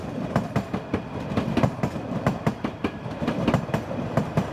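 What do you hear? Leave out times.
A diesel-hauled express passenger train passing.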